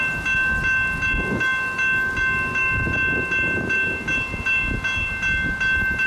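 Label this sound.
crossing bell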